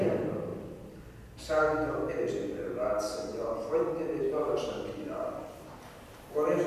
Eucharistic celebration of the Roman Catholic Church on a conventional monday.
C/ BON PASTOR, Barcelona, Spain